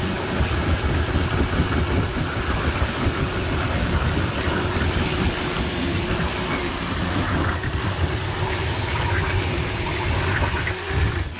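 Electric drill boring small holes through a laminated particle-board table top, its motor running steadily under load. It cuts off about eleven seconds in.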